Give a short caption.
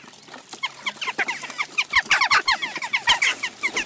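A flock of western jackdaws calling over one another in short, rapid, overlapping calls.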